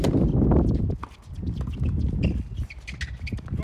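Tennis racket strikes and shoe scuffs on a hard court during a doubles point: a sharp serve hit about a quarter second in, then further hits and steps through the rally, all over a loud, steady low rumble.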